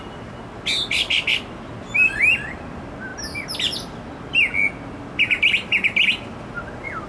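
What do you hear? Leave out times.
Brown thrasher singing: a long run of short, varied whistled and chirping phrases with brief gaps between them, some phrases repeated.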